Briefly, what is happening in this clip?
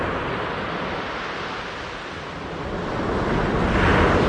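Ocean surf.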